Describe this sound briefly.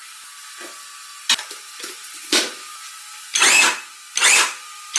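Half a zucchini being minced in a vegetable chopper.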